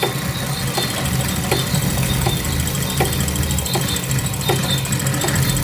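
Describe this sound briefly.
Electromechanical noise from relays and small motors.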